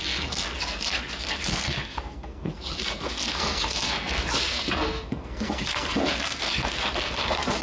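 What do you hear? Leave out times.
A cat being spun by hand on a hardwood floor: a dense scraping, rustling slide against the wood. It comes in several stretches that break off briefly a few times.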